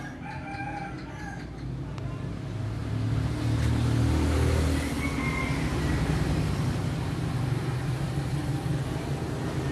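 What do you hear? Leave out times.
Bướm chân xanh fighting rooster crowing, over a steady low rumble.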